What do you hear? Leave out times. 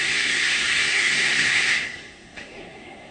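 Two draws on a Joyetech eVic AIO e-cigarette set to 37 watts.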